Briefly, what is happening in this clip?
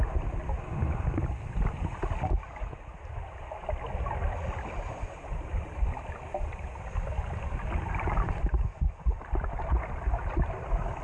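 Muffled underwater noise from a submerged camera: water sloshing and rumbling against the camera, with many irregular low knocks and bumps.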